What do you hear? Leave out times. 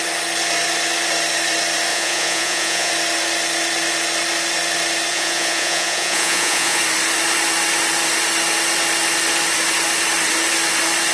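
Homemade 12-volt electric oil extractor pump running with a steady, drill-like whine, primed and drawing warm 10W-40 motor oil through its tubing.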